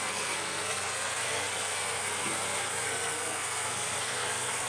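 McCormick farm tractor running while pulling a mounted reversible plough through soil: a steady, dense mechanical rush with a faint low hum that cuts off suddenly near the end.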